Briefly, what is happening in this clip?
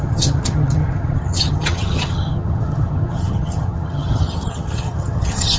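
Protective paper backing being peeled off a quarter-inch acrylic panel: scattered small crinkles and clicks.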